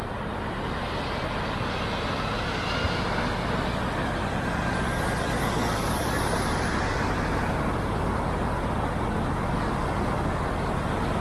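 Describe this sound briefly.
City street traffic: motor vehicles running and passing, a steady engine rumble under road noise that grows gradually louder.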